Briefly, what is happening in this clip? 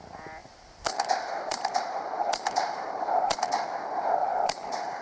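Shotgun shots fired at flying ducks.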